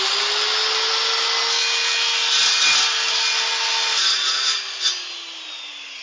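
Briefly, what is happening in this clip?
Handheld circular saw spinning up and cutting through aluminum diamond plate.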